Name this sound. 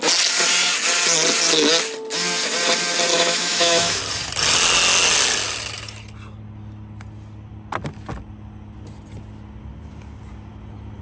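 jigsaw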